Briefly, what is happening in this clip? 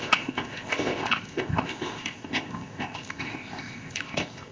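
Chopsticks and a spoon clicking and scraping against a ceramic bowl of fried noodles, with scattered eating sounds, over a steady low hum.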